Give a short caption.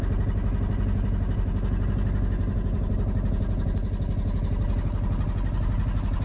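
Motorized outrigger boat's engine running steadily under way, a loud, even, pulsing drone.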